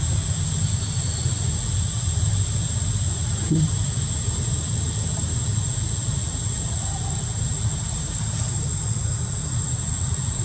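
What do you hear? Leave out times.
Steady, high-pitched insect chorus droning without a break, over a low rumble.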